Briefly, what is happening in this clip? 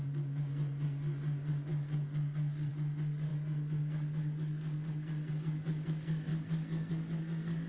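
John Deere Pro Stock pulling tractor's turbocharged diesel engine running steadily at high idle, its low pitch creeping slightly upward, with a faint high whine rising slowly alongside.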